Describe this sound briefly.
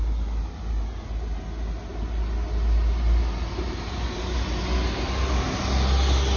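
Passenger train running, heard from inside the carriage.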